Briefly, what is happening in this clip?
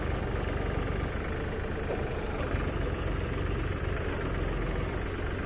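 Diesel tractor engines running steadily under load as an HMT tractor tows a stuck Farmtrac 45 free with a strap.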